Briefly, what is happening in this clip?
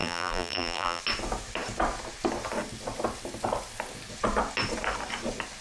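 Pimento (allspice) berries being crushed with a stone pestle in a stone mortar.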